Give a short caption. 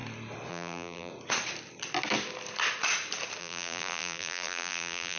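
Plastic packaging crinkling and crackling as it is handled: an inflatable air-column bag and clear plastic wrap being pulled off a box.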